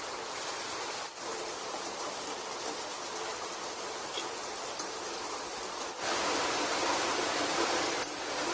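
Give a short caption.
Steady hissing spray noise with no pitch, stepping abruptly louder or softer several times.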